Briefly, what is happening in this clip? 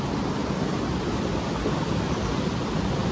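Mountain stream rushing over and between boulders: a loud, steady rush of water.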